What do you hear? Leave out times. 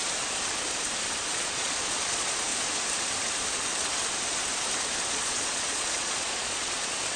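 Steady faint hiss with a few soft ticks.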